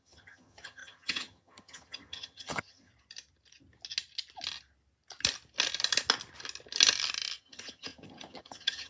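Copper pennies clinking and dropping as they are handled and fed into a toy gumball machine: a run of irregular sharp metallic clicks and jingles, busiest and loudest about five and a half to seven and a half seconds in.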